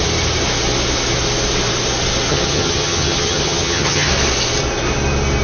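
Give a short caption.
Dental suction hissing steadily over a faint low hum, with a small click or two.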